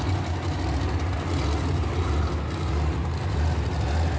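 Monster truck engine running with a steady, deep rumble as the truck drives on the dirt arena floor.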